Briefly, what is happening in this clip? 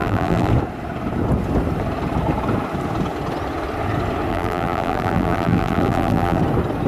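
Southern Region 'Thumper' diesel-electric multiple unit running along the line, its English Electric four-cylinder diesel engine giving a steady, heavy thumping drone, with some rumble from the wheels on the rails.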